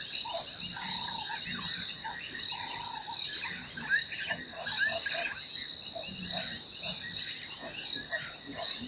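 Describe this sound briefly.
Night chorus of frogs and insects.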